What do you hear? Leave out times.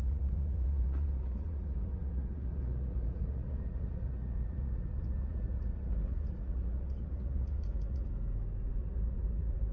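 Scania R500 truck's diesel engine running at low revs while the truck drives, heard from inside the cab over a steady low road and tyre rumble.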